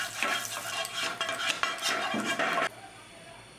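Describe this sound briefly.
Cooking at a hot pan: metal utensils knock and clink now and then.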